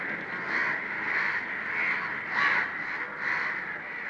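A recording of crows cawing played back on a tape recorder: many caws overlapping in a continuous chorus.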